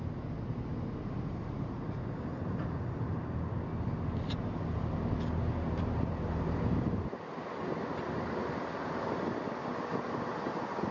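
CrossCountry Class 170 Turbostar diesel multiple unit running past along the platform: the low hum of its underfloor diesel engine under the rumble of wheels on rail, with a few light clicks. About two-thirds of the way through the engine hum drops away, leaving a louder rushing rumble of wheels and bodywork.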